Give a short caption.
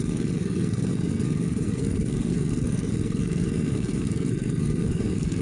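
A small engine running steadily at an even pitch as a low, continuous rumble.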